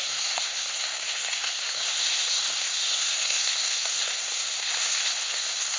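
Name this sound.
frying pan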